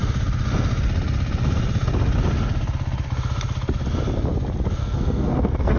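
Off-road motorcycle engine running steadily, with a brief drop in level about five and a half seconds in.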